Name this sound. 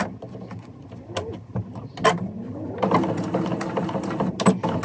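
sewing machine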